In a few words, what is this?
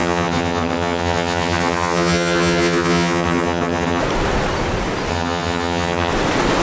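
waves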